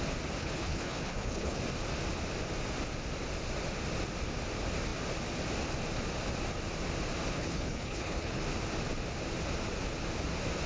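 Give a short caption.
Waterfall pouring over a rock ledge into a pool: a steady, loud rush of falling water with no let-up.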